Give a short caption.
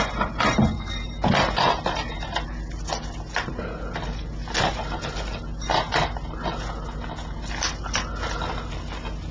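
A mailed package being opened by hand: irregular sharp clicks and taps of packaging being handled.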